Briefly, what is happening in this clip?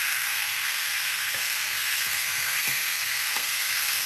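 Pineapple chunks sizzling in butter and powdered sugar in a frying pan, stirred with a wooden spatula.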